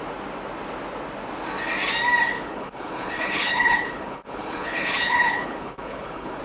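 Ragdoll cat meowing three times, about a second and a half apart, each meow swelling in loudness and then stopping: complaining meows aimed at its owner.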